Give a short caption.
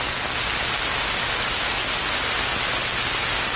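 Steady hiss with a low, even hum from an old kinescope film soundtrack, with no programme sound over it.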